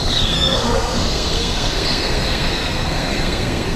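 Birds chirping, a few short high calls, over a steady low rumble of outdoor background noise.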